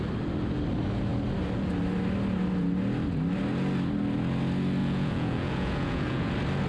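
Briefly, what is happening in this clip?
Sportsman modified dirt race car's V8 engine running hard at speed, heard from inside the open cockpit. Its pitch falls off and climbs again several times as the throttle is lifted for the corners and reapplied down the straights.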